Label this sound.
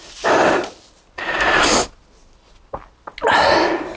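breathing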